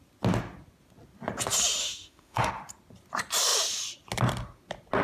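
Hard plastic Play-Doh tubs and toys knocking against a wooden tabletop: several sharp, irregular knocks, with two short hissing noises in between.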